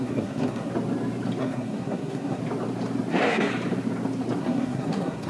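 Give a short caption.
LG front-load washing machine running: a low steady hum with faint soft ticks as the drum turns.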